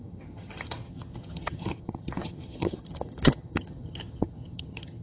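Irregular small clicks and crackles, the loudest about three and a half seconds in, over a steady low hum.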